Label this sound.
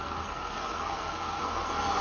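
diesel locomotive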